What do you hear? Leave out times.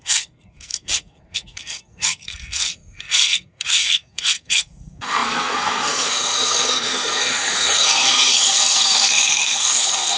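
Quick scraping strokes of abrasive on a steel blade.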